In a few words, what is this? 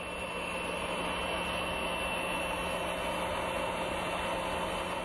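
engine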